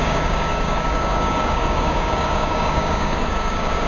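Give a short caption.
Bell 47G4A helicopter's Lycoming six-cylinder piston engine and main rotor running steadily at operating rpm, heard from inside the cockpit as a constant drone.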